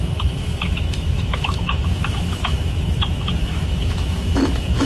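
Typing on a computer keyboard: soft, irregular key clicks over a low steady hum, with two louder clicks near the end.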